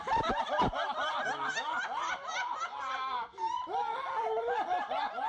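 Women laughing hard close to the microphone, a run of high-pitched giggles and cackles in quick repeated bursts.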